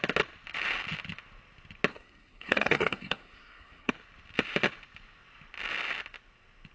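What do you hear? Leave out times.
Fireworks going off one after another.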